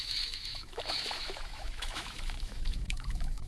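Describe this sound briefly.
A hooked redfish thrashing at the surface beside a kayak, with irregular splashes over a steady rumble of wind on the microphone.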